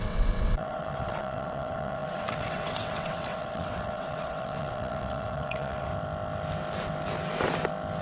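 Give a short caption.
A steady motor drone holding one even pitch, with a few sharp clicks and taps over it.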